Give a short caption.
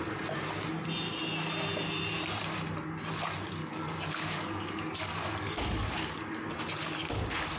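A hand mixing raw chicken pieces with spice powders, onion and tomato in a metal bowl.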